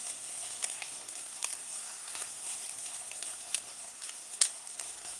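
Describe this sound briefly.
Chicken wings sizzling over a charcoal grill as they brown, with a steady hiss full of fine crackles.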